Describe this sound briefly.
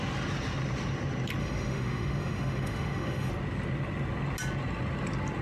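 Eating curry and rice by hand: quiet chewing and fingers on the plate.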